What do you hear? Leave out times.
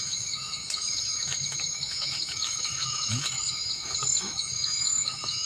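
Night chorus of crickets and other insects: steady high trilling with repeating pulsed chirps.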